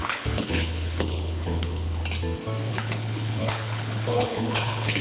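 Shallots and ginger sizzling in hot rendered lard in a wok, with a steel ladle scraping and clinking against the wok as it stirs them.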